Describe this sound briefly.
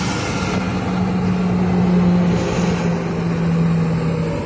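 Boeing 737-800's CFM56-7B turbofan engines running at taxi power as the airliner taxis close past: a steady jet rush with a high fan whine and a low drone.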